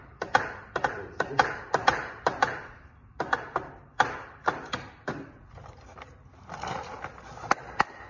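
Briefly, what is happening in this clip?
Irregular metallic clicks, knocks and scraping as the SuperTrapp muffler is worked loose and pulled off a Suzuki DR650's exhaust by hand and tool.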